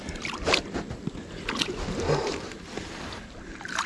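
Shallow river water sloshing and splashing at the bank, with irregular close knocks and rustles from moving in the water's edge.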